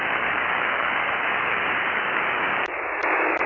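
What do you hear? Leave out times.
Shortwave receiver hiss: steady band noise on an open 40-metre SSB frequency while no station is talking.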